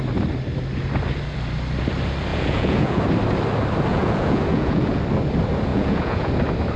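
Wind buffeting the camera microphone while a motorcycle cruises, its engine running steadily underneath the rush of air.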